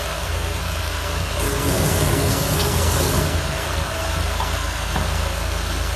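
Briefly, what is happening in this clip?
Pork pieces sizzling faintly in a stainless steel pot while being stirred with wooden chopsticks.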